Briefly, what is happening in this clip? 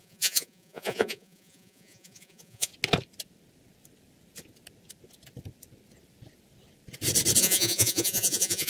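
Sharpening stone on the guide rod of a Hapstone R2 guided knife sharpener, rubbed rapidly back and forth along a clamped kitchen knife blade, sped up threefold.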